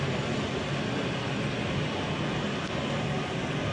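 Embraer 190's General Electric CF34 turbofan engines running as the jet taxis up to the gate. Heard through terminal glass as a steady rush with a low hum underneath.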